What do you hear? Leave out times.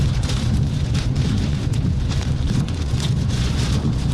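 Heavy hurricane rain beating on a moving car, heard from inside the cabin, over a steady low rumble of wind and tyres on the wet road.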